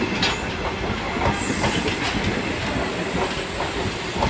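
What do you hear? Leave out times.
Rumble and clickety-clack of train wheels on rails as an express train's coaches pass close alongside on the next track, with rapid, irregular clicks from the wheels over the rail joints.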